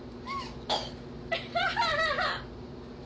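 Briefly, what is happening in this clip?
A steady low hum.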